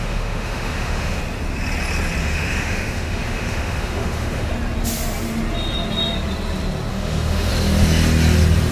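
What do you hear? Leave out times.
Street traffic: motorcycles and other small vehicles running past with a steady low rumble.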